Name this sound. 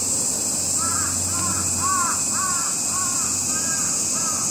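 crow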